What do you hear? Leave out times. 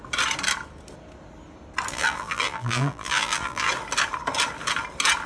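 Dried cacao beans rattling and clicking against a nonstick frying pan as they are stirred with chopsticks during dry roasting.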